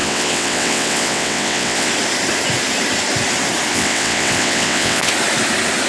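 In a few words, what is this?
stream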